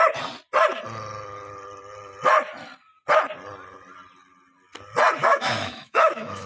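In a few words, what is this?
dog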